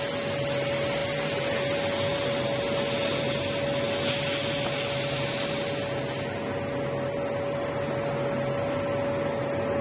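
Portable CNC cutting machine's torch cutting through steel plate: a loud, steady hiss of the cutting jet with a constant mid-pitched tone running through it.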